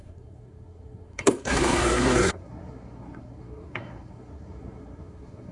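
Espresso machine running in one loud burst of just under a second, starting with a sharp click, over a low steady hum.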